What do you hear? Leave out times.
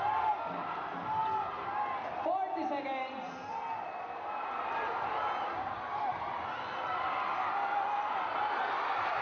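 A packed gymnasium crowd shouting and cheering at a tense basketball game finish, with long falling cries.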